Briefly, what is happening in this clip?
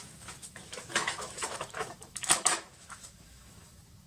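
Sharp plastic clicks and taps of stamping tools being handled: an ink pad put away and a clear stamp handled on its acrylic block.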